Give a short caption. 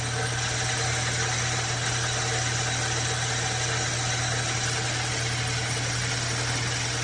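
Vertical milling machine running in high speed, its 3/8-inch drill cutting into a broken steel stud. A steady motor and spindle hum with a higher cutting noise over it.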